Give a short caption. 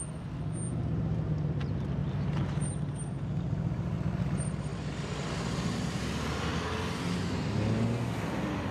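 Mercedes-AMG twin-turbo V8s rumbling and accelerating away.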